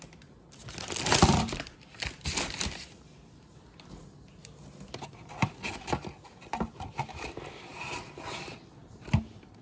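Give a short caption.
Plastic grocery packaging and bags crinkling and rustling as items are handled in a cardboard box, with scattered knocks from packages being moved.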